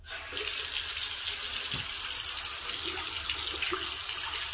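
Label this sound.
faucet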